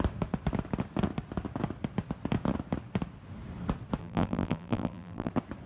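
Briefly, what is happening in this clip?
Fireworks finale barrage.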